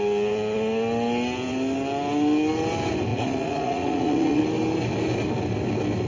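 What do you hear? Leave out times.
Two-stroke motorcycle engine accelerating.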